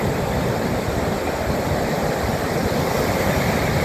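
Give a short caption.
Big ocean surf breaking and washing on the shore: a continuous rush of white water with no single crash standing out, and wind buffeting the microphone.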